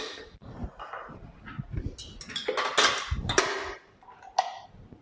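A spatula scraping and knocking against a stainless steel mixing bowl, and the bowl clanking as it is handled: a run of short, irregular knocks and scrapes, the sharpest one at the very start.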